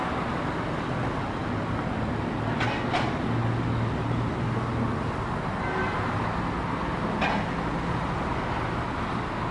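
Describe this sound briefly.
Road traffic on a city street.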